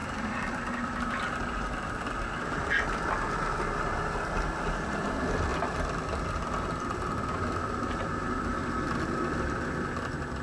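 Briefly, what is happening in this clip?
Model diesel locomotive running along the layout's track: a steady motor-and-gear whine with a few sharp clicks of wheels over track joints or switches, starting as the train moves off and stopping as it halts.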